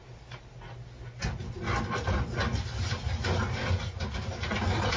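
Rustling and light knocking of household things being handled and moved about, starting about one and a half seconds in after a quiet moment and growing busier towards the end.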